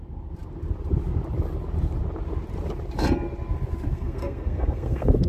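Wind buffeting the microphone as a low, uneven rumble, with a brief sharper sound about three seconds in.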